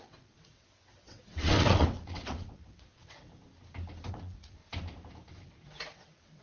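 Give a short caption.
Someone moving about and handling things in a small room: scattered clicks and knocks.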